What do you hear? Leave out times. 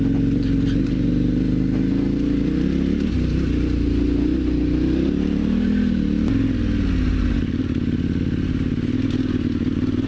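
Adventure motorcycle engine running while the bike is ridden up a gravel dirt track, its revs rising and falling with the throttle.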